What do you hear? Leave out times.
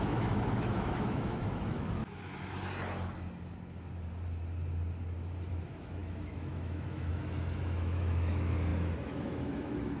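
Heavy diesel trucks driving past in mixed road traffic. Engine drone and tyre noise swell and fade as each vehicle goes by.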